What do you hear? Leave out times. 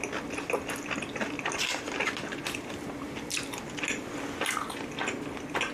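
Close-miked eating sounds: biting and chewing thin-crust pizza.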